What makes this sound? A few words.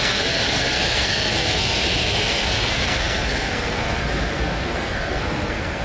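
running water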